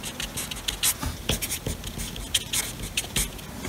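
Felt-tip pen writing on paper: faint, irregular scratching strokes.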